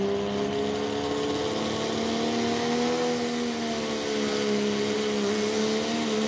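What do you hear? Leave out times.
Diesel pull truck's engine running flat out on a pull, black smoke pouring from the stack.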